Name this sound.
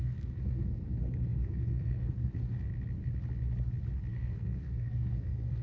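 boat engine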